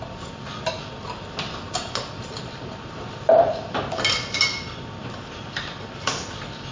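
Small metallic clicks and taps from a cam chain being fished up through a Kawasaki KZ650 cylinder head on a hooked copper wire, with a sharper knock about three and a half seconds in and a quick cluster of clicks just after.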